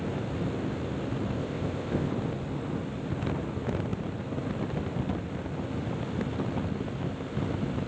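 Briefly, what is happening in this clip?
Wind rushing over the microphone of a motorcycle cruising at about 100 km/h, with the engine's steady drone underneath.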